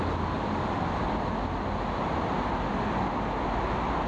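Steady traffic noise from cars driving through a road tunnel, an unbroken wash of sound with a low rumble underneath.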